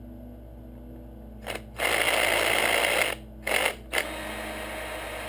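Cordless drill-driver backing screws out of a motorcycle cylinder head: a short blip, the motor running hard for about a second and a half, two more short bursts, then running more quietly near the end.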